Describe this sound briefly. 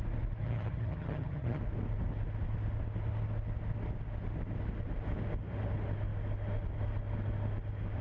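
Motorcycle engines at a steady cruise with wind rush, heard from a BMW K100RS following a BMW F800ST fitted with a loud carbon exhaust can.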